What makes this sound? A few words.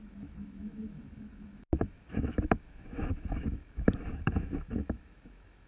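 kayak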